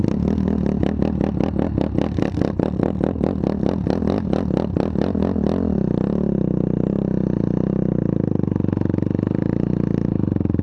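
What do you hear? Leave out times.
Yamaha YFZ450 quad's single-cylinder four-stroke engine idling with a distinct beat of separate firing pulses.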